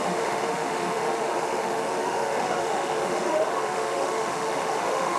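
Several small model-aircraft engines on a large radio-controlled Spruce Goose scale model, running together on the ground with their propellers turning. A steady, even drone.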